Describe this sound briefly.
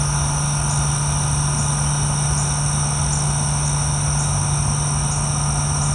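Outdoor ambience: a steady high-pitched insect drone over a low steady hum.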